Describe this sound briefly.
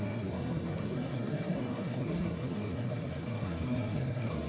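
De Havilland DHC-3 Turbo Otter floatplane's turboprop engine and propeller running steadily, heard from inside the cabin during the landing on water.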